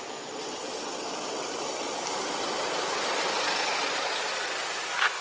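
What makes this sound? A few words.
vehicle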